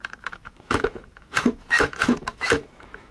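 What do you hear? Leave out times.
Irregular sharp plastic clicks and knocks from the parts of a Dyson V10 Animal cordless stick vacuum being worked by hand, a part that has been sticking.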